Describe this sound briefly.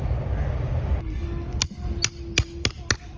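A large knife chopping through rohu fish steaks on a chopping block.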